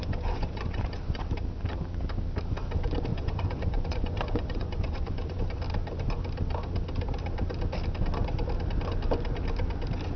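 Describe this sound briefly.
Bicycle rolling along a road, heard from a handlebar-mounted camera: a steady low rumble with rapid clicking and rattling throughout.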